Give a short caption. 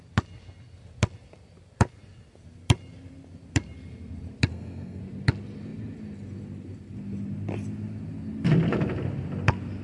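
A basketball bouncing on asphalt.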